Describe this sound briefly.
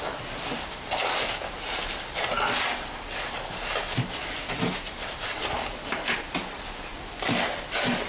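Hands packing and smoothing deck mud (a dry sand-and-cement mortar) under the edge of a linear shower drain: a scattered series of short, faint scrapes and pats.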